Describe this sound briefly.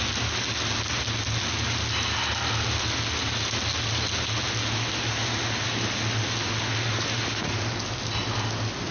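Steady rain falling on a wet paved road and open ground: an even hiss, with a steady low hum underneath.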